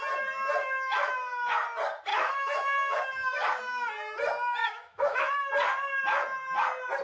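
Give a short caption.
A white husky and two other dogs howling together in long, overlapping held howls, with short barks and yips breaking in throughout.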